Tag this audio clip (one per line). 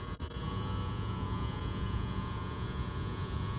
doors-opening
stop-announcements
doors-closing
passengers
Tram
field-recording
Turkish-announcements